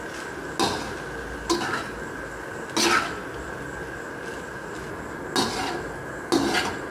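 Metal spatula knocking and scraping against an iron wok while tossing and mixing cooked rice, about five separate clanks and scrapes at uneven intervals, one of them a longer scrape.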